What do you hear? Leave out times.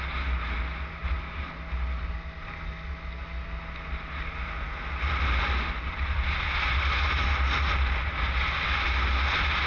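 Wind buffeting a helmet-mounted camera's microphone, with tyre and road noise from a gravity vehicle rolling down asphalt.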